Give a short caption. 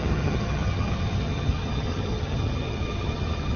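Multiquip Whisperwatt DCA-40SSKU diesel generator running steadily at its governed 1800 rpm, its Kubota V3300 four-cylinder diesel making a deep, constant hum with steady higher tones over it.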